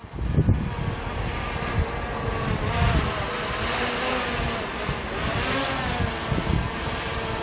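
DJI Mavic Air 2 quadcopter's propellers whining overhead, the pitch of the whine rising and falling as the drone manoeuvres. Wind buffets the microphone underneath.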